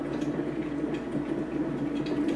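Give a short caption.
Steady low hum in a room, with scattered faint clicks and ticks.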